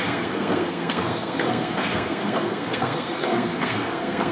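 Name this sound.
gas engine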